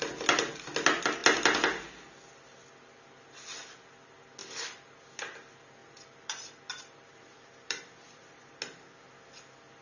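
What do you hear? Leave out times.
Two metal scrapers chopping and scraping an ice cream base on a steel rolled-ice-cream cold plate.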